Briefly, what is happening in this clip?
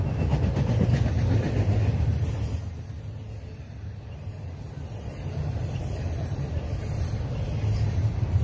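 Double-stack intermodal freight cars rolling past close by.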